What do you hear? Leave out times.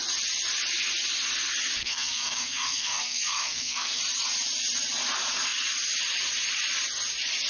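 Compressed-air gravity-feed paint spray gun hissing steadily as it sprays paint onto a wall.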